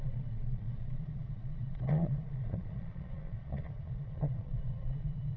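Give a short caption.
Car cabin noise while driving on a wet, slushy road: a steady low hum of engine and tyres.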